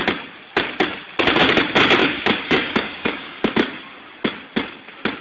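Aerial fireworks shells bursting in a rapid run of sharp bangs. They come densest and loudest from about one and a half to two seconds in, then thin out to single, more widely spaced reports.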